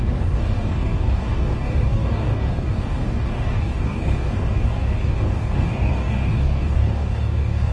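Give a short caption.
Cessna 172S's four-cylinder Lycoming engine and propeller droning steadily, heard inside the cabin.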